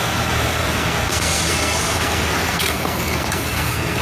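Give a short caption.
Automatic buttonhole sewing machine with indexer running: a steady low machine hum with frequent short clicks and clacks from its mechanism.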